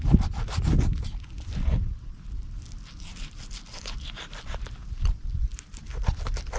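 Knife cutting along a duck carcass's breastbone and ribs: a run of small crunches, clicks and tearing.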